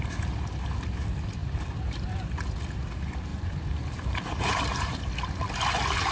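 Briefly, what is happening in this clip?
River water dripping, trickling and sloshing off a fish-trap net as it is hauled by hand out of the water into a wooden boat, in irregular splashy spells with a couple of sharp knocks, over a steady low rumble.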